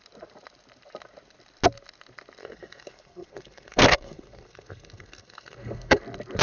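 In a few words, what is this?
underwater handling noise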